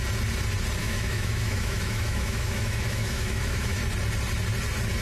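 Aircraft pushback tug's engine running steadily, heard from the tug's cab during a pushback, with a deep low rumble and an even hiss over it.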